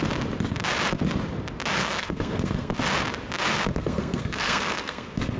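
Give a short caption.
Professional fireworks display: a rapid, continuous run of aerial shells bursting with sharp bangs.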